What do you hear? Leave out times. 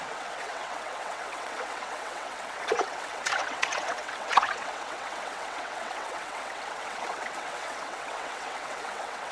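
Steady wash of river water.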